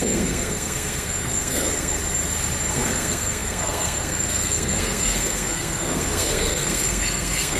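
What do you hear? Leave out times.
Steady industrial machinery noise with a thin, high whine running through it, broken by four or five sharp metallic knocks.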